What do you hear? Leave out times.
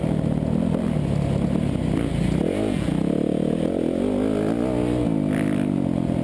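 Yamaha YZ250FX single-cylinder four-stroke enduro motorcycle being ridden hard.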